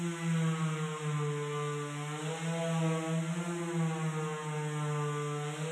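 Corded electric palm sander with a square pad running against a wooden door frame, sanding the wood: a steady motor hum with its pitch wavering slightly.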